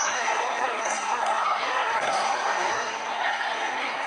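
Basketball game sounds on a gym floor: a ball bouncing and short high-pitched sneaker squeaks on the hardwood, over a steady background of crowd and player voices echoing in a large gym.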